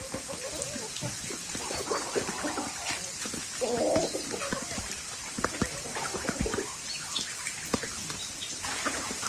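Chickens feeding in a flock with ducks, giving scattered soft clucks and calls, over a steady hiss of rain.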